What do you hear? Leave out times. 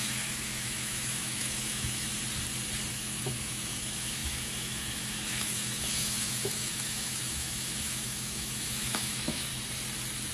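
Shrimp, bell peppers and scallions sizzling steadily in a hot pan. A few short knocks of a utensil against the pan come as the food is stirred.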